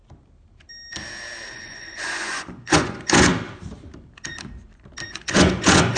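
Cordless drill-driver running with a steady whine, then driving a screw into a glued wooden handrail return in a series of short, loud bursts, coming thicker near the end as the screw bites and draws the piece tight.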